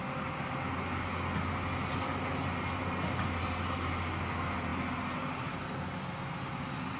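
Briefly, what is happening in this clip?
Hyundai crawler excavator's diesel engine running steadily under working load.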